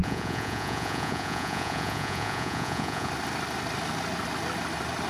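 GAZ-63 truck's engine running steadily as it tows a stuck car out of swamp water, under an even, steady hiss.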